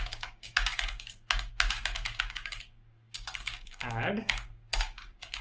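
Typing on a computer keyboard: runs of quick keystrokes broken by short pauses, with a longer gap a little past the middle.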